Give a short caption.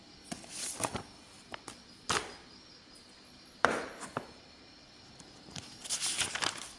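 Paper rustling and crinkling in a handful of short bursts as a sheet is handled, with a sharp tap or two among them. Faint insect chirring runs steadily underneath.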